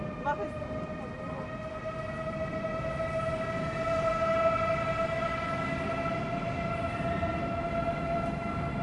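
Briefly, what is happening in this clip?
A train crossing a steel truss railway bridge close by, with a low rumble under a steady whine of several tones.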